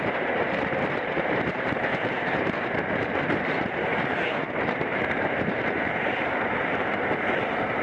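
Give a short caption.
Motorcycle ride at road speed: a steady rush of wind on the microphone over the running BMW F700GS's parallel-twin engine.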